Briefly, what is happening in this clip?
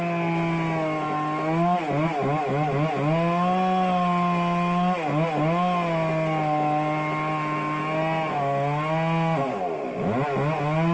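Stihl two-stroke chainsaw running at high revs while cutting into a large log.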